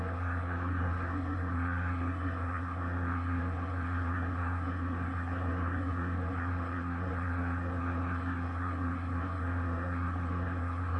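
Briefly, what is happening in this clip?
Radio-controlled FPV airplane's motor and propeller running steadily in flight, picked up by the onboard camera: a deep hum under a steady higher whine, holding the same pitch throughout.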